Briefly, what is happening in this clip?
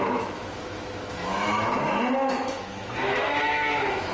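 Dairy cows mooing in a barn.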